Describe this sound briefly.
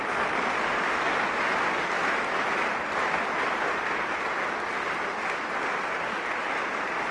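Audience applause.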